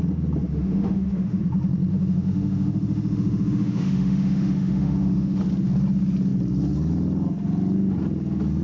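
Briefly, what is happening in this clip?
Subaru flat-four engine running steadily, heard from inside the cabin while driving across a rough grassy field, with light rattles and clicks over the bumps.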